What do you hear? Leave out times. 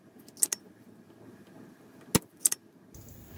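Spring-loaded desoldering pump (solder sucker) being cocked and fired to suck solder out of a circuit board's fuse holes: about five short, sharp clicks and snaps.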